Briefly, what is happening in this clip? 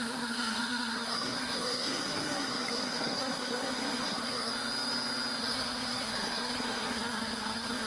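Electric motors and propellers of a tricopter whining, heard from the craft's own onboard camera.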